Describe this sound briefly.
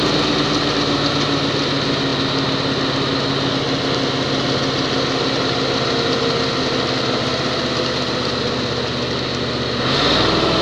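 Concrete mixer truck's diesel engine running steadily under load while the drum turns and discharges concrete down the chute.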